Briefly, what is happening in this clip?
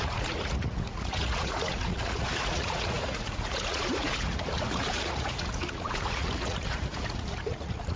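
Wind buffeting the microphone over the steady rush of a shallow river flowing over a rocky bed.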